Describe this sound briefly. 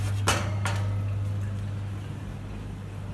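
Oven running with a steady low hum just after it is switched on, with scattered clicks and knocks.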